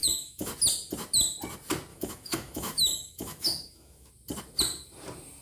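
Shop air blow gun pulsed into the apply circuit of a 6R80 4-5-6 (E-clutch) drum in quick repeated bursts, each release giving a sharp click and often a short, high, falling squeak. It is an air check of a clutch drum that is cracked.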